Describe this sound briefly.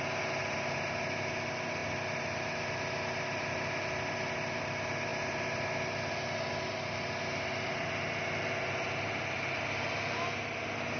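Diesel engine of a Hitachi 200-class hydraulic excavator running steadily while the machine crawls up onto a truck bed.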